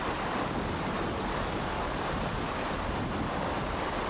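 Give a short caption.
Floodwater rushing down a flooded street in a steady torrent, with wind noise on the microphone.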